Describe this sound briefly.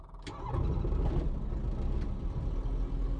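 A light aircraft's piston engine starting from inside the cockpit.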